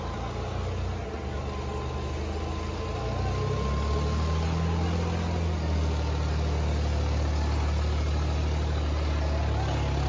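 Tractor diesel engines of a Kubota 5501 and a New Holland 3600 running hard under heavy load as the two tractors pull against each other in a tug-of-war. The engine sound steps up and grows louder about three and a half seconds in, then holds steady.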